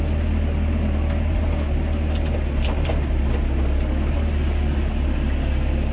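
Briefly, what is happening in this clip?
Doosan DX55 mini excavator running under digging load: a steady low diesel rumble with a steady higher whine on top.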